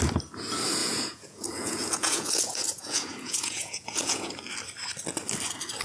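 Paper muffin case being peeled off a muffin by hand: quiet, irregular crinkling and tearing with small crackles.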